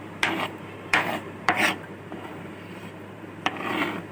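Knife scraping diced cucumber across a cutting board into a bowl, in about four short scraping strokes, the last one longer and softer.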